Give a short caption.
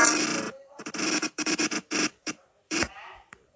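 A person's voice.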